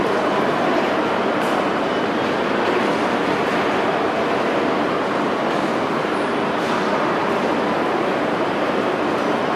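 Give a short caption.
Steady running noise and low hum of an electric express train standing at a station platform, its onboard equipment running, with a few brief high beeps.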